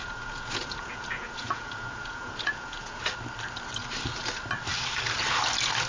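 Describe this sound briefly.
Bitter melon leaves being washed by hand in water in a stainless steel sink: irregular splashes, drips and wet leaf handling, louder now and then.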